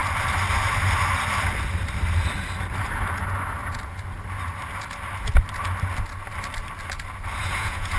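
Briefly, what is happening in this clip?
Mountain bike ridden over a rough, rocky mountain path: a low wind rumble on the camera microphone, with knocks and rattles as the bike jolts over stones.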